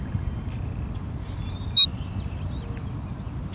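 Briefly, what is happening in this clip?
Outdoor ambience.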